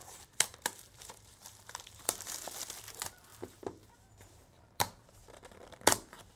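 Plastic wrapping on a trading-card box being crinkled and torn, with scattered cardboard scrapes and taps and a few sharp cracks as the box is worked open by hand.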